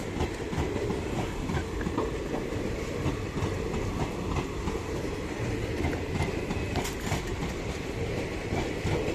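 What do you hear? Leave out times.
Passenger express train rolling along the rails, a continuous rumble with many short irregular clicks from the wheels over the track.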